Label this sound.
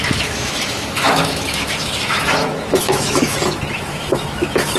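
running water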